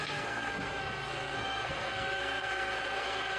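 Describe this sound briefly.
Doosan DX140W wheeled excavator's diesel engine running steadily under a steady high whine while the boom and bucket dig.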